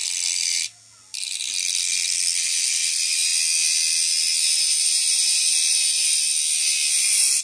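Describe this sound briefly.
Home-made battery-powered mini grinder, a small DC motor spinning a cutting disc, running at speed with the disc grinding against steel nails: a loud, hissy, high-pitched grind.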